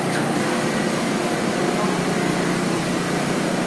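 R143 subway train moving slowly past an elevated platform: a steady running noise of wheels on rail and traction equipment, with a faint steady hum and a light click about a third of a second in.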